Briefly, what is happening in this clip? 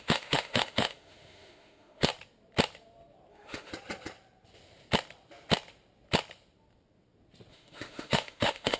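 Airsoft guns firing.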